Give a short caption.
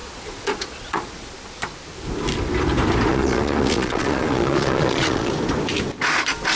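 Latches clicking and knocking.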